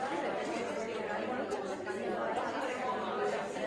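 Overlapping chatter of many voices at once: students talking among themselves in small groups in a large classroom.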